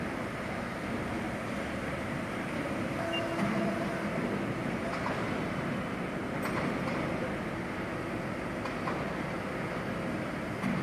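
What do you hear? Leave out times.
Steady machinery noise of a factory floor, an even rushing hum with a few faint clicks and short faint tones.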